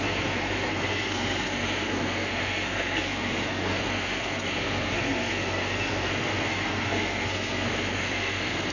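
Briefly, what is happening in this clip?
Packaging machinery running: a loud, steady mechanical noise with a low hum and fast clicking.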